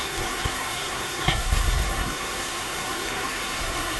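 Steady electrical mains hum with many fixed tones, picked up on the recording line. A brief soft knock comes about one and a half seconds in.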